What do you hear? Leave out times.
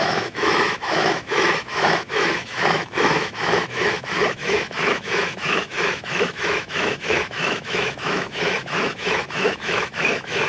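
Bow drill being worked for a friction fire.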